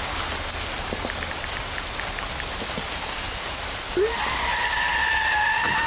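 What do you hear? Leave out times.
Steady rain falling.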